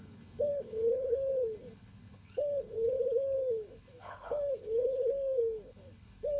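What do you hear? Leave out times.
Ringneck dove cooing.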